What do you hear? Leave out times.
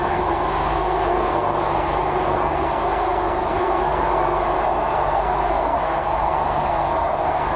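Singapore MRT train running at speed between stations, heard from inside the carriage: a loud, steady rumble and hum that does not change.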